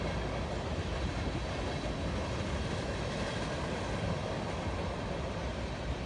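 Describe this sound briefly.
Freight train's covered hopper and tank cars rolling past, a steady loud noise of steel wheels running on the rails.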